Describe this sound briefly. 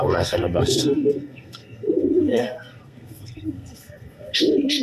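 Homing pigeons cooing: a run of short, low coos coming in separate bursts.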